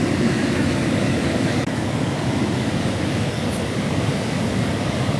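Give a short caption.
Steady rushing and rumbling of a small waterfall cascading over rocks into a river pool.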